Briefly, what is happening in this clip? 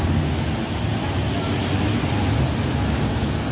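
Traffic on a rain-soaked road: motorcycle and car engines running and tyres hissing on wet asphalt, over a steady rushing hiss of heavy rain.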